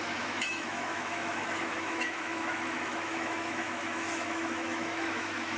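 Steady hum and hiss of workshop machinery, with two light metallic clinks, about a half and two seconds in, as the hoist chain and propeller are handled.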